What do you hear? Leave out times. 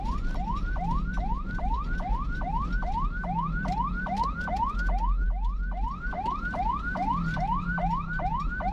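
Ambulance siren in yelp mode.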